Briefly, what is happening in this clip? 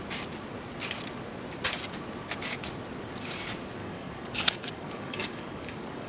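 Hobby-knife blade cutting through a sheet of barley straw: a string of short scratching strokes at irregular intervals.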